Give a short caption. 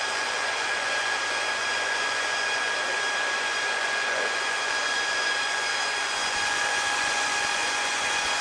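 Stone cross-cutting saw starts up suddenly with a steady whine of several tones.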